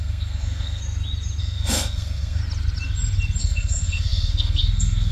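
Outdoor ambience: a steady low rumble, with faint bird calls between about two and a half and four and a half seconds in and a single soft knock about one and a half seconds in.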